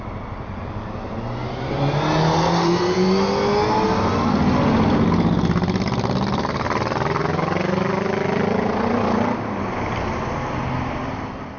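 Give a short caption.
A city bus's engine accelerating close alongside as it pulls away, its pitch rising in steps through the gears, over street traffic.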